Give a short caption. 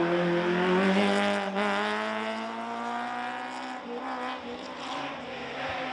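Classic racing car engine accelerating hard.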